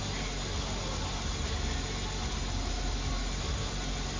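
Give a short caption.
1992 Subaru SVX's 3.3-litre flat-six engine running steadily in drive, with the car up on stands and its wheels spinning.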